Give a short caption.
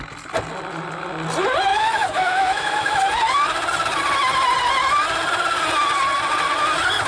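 Radio-controlled car's motor picked up by the on-board camera, its whine gliding up and down in pitch as the throttle is worked.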